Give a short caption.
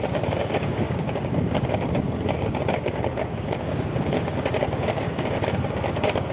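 Motorcycle engine running at low city speed, with wind and road noise and the surrounding street traffic.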